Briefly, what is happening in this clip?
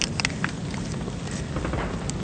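Battlefield background sound from a film soundtrack: a low steady rumble with scattered small clicks, knocks and rustles.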